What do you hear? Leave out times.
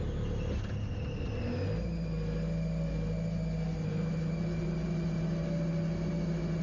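Bobcat S250 skid steer's diesel engine running, heard from inside the cab.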